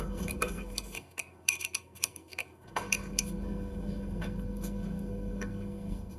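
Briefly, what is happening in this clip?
Light metal clicks and clinks of a steel bolt, hex nuts and an open-end wrench being handled, over a steady low hum.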